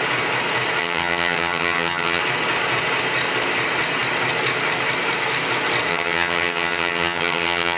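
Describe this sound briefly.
Easymaxx compact sewing machine running at a steady speed, stitching through a thick fabric.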